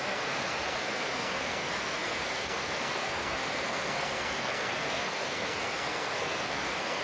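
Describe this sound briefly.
Heavy rain falling steadily on a ribbed metal roof and pouring off its edge, a dense, even hiss.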